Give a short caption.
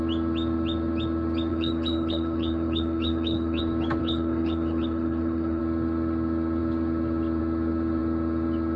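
Steady hum of an egg incubator's fan and heater.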